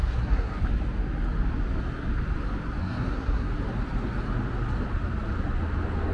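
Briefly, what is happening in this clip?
Road traffic: a steady low rumble of passing cars.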